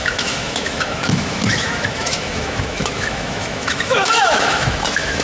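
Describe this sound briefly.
Sharp irregular clicks of rackets striking a shuttlecock during a badminton rally.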